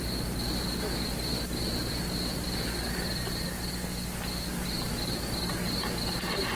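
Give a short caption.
Crickets chirping in a steady, unbroken trill.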